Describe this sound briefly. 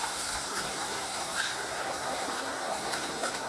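Food sizzling steadily on a steel teppanyaki griddle while the chef turns it with metal spatulas, with a few light clicks of spatula on steel.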